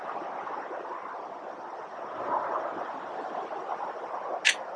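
Steady noise of traffic on a major highway about 60 yards away. A single sharp click comes about four seconds in.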